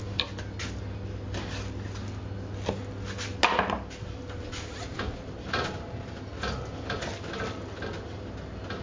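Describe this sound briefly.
Raw marinated lamb being threaded onto a vertical metal kebab skewer and pressed down by hand: irregular knocks, clicks and soft slaps of meat, hands and metal against a cutting board.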